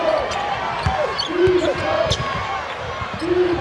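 Basketball court sound: the ball bounces on the hardwood floor a few times, over the voices and murmur of the arena crowd.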